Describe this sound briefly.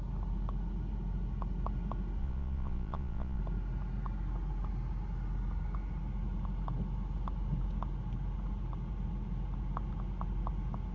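Cabin of a BMW X5M stopped in drive, the engine idling as a steady low rumble. Over it comes a light, irregular knocking, short sharp ticks sometimes bunched two or three together, from the passenger side near the moonroof.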